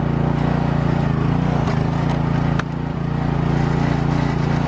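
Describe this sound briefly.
Small gasoline engine of a log splitter running steadily at a constant speed.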